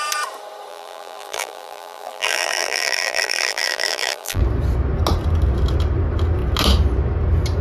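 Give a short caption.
Wood lathe running while a parting tool cuts into the tenon of a small black locust bowl.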